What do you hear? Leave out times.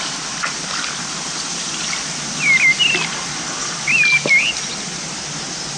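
Birds calling over a steady outdoor background hiss.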